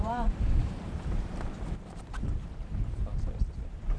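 Wind buffeting the microphone on an open deck, a steady low rumble, with a brief voice sound at the very start.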